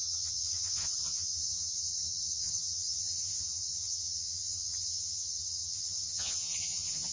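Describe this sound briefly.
A dense insect chorus: a loud, steady, high-pitched drone without a break, with a few brief faint rustles over it.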